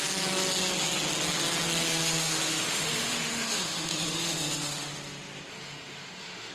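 A pack of compact touring race cars running hard just after the green flag, many engines at once, loud at first and dropping away about five seconds in.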